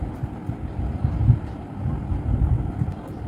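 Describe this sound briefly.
Soft cloth rustling as clothes are folded by hand, over a steady low rumble of room noise.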